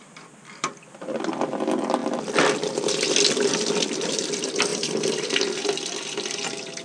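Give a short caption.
Engine coolant draining from a 1980 Honda CX500's cooling system and splashing into a plastic tub, pouring in two long spells with a short break between.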